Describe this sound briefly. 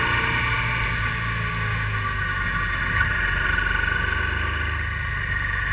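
Honda Transalp 650's V-twin engine running steadily as the motorcycle is ridden, engine speed rising and falling a few times.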